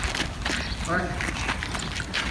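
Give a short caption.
Distant voices of several people calling to each other outdoors, with scattered short knocks and scuffs.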